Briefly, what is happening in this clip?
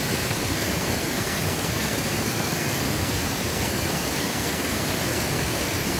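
Rain-swollen creek rushing through rapids: a steady, unbroken rush of water.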